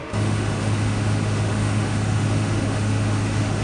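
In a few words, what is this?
combine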